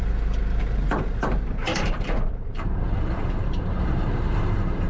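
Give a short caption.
Recovery truck's diesel engine idling steadily.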